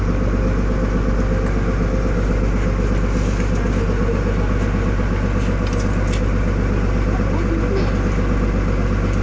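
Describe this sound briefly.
Passenger ferry boat's engine running steadily under way, a deep continuous drone heard from inside the wheelhouse.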